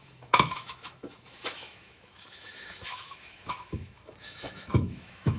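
Irregular knocks and clanks, about a dozen hits at uneven spacing, some ringing briefly, from wooden blocks and metal parts being handled while the front end of a backhoe is blocked up.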